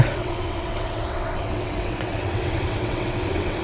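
Hot-air rework station blowing, a steady even hiss with a faint low hum, as heat is put on the iPhone XR logic board to lift off a shorted capacitor.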